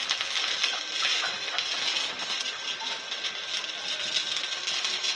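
Stick (MMA) welding arc from a Mitsushi 300S inverter welder, crackling and hissing steadily as the electrode burns, breaking off near the end. The arc is melting through the poor-quality steel instead of joining it.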